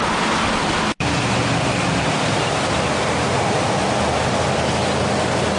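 Steady outdoor hiss of open-air ambience, with a split-second gap of silence about half a second in.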